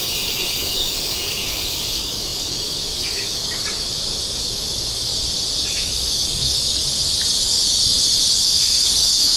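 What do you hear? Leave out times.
A chorus of cicadas buzzing steadily at a high pitch, with a few short faint chirps over it.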